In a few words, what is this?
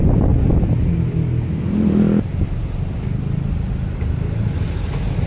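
motorcycle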